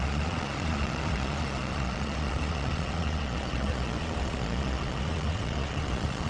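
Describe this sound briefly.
Vehicle engines idling: a steady low rumble.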